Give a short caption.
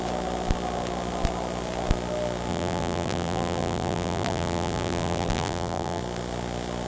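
Steady electrical hum and hiss from a cheap wireless spy camera's radio link, broken by scattered sharp clicks of interference.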